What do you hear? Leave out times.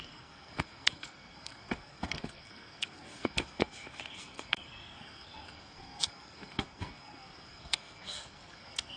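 Close-up eating sounds of a peeled fruit being bitten and chewed: many sharp lip smacks and chewing clicks, with a few longer wet sucking or slurping sounds, over a steady high-pitched insect drone.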